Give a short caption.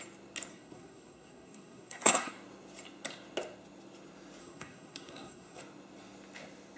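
Small metal clicks and clinks of wing nuts and bolts being handled and threaded onto a plywood clamp jig.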